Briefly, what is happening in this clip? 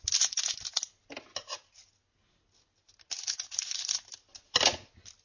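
A trading card pack's wrapper being torn open and crinkled, in several short bursts of tearing and rustling.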